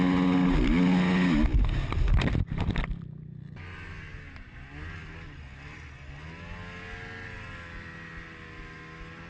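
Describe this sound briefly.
ATV engine revving loudly with a wavering pitch.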